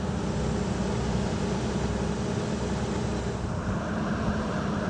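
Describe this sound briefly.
Freightliner M2 bucket truck's engine running steadily with an even hum, powering the hydraulics as the Altec AM55-MH boom raises and extends.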